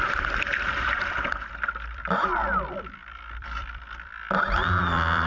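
Electric motor and propeller of a HobbyKing Cessna 182 RC seaplane turning at low throttle as it taxis, with water noise from the floats. About four seconds in, the motor throttles up to a louder, steady whine for the takeoff run.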